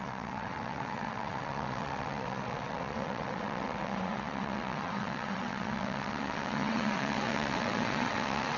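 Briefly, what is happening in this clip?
Steady road traffic noise with vehicle engines passing, growing gradually louder.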